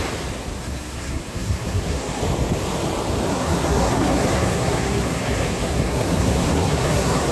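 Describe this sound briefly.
Ocean surf breaking on a sandy beach.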